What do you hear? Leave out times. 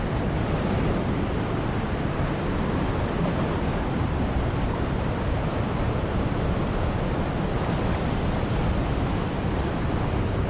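Sea surf washing and breaking against rocky shore, with wind buffeting the microphone.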